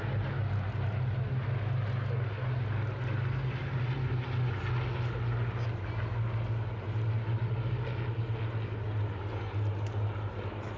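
Several Hawker Hurricane fighters flying past in formation, their Rolls-Royce Merlin V12 engines blending into one steady, loud, low drone.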